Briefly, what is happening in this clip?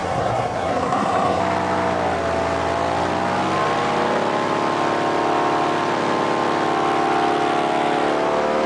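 Airboat engine and propeller running loud, its pitch dipping and rising several times as the throttle is eased and opened again.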